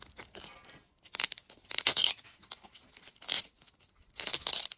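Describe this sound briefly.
Paper wrapper being torn and peeled off a Miniverse plastic capsule ball in many short rips, starting and stopping throughout.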